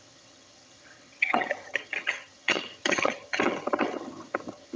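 Small glass whisky bottle handled on a table and its screw cap twisted shut: a string of sharp clicks and knocks, starting about one and a half seconds in.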